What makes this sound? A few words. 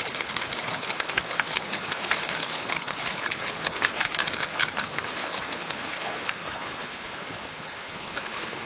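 rattling jar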